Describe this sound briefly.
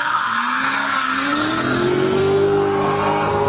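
Car engines revving hard, the pitch climbing and dropping again and again as the throttle is worked through drifts, with tyres squealing on the tarmac.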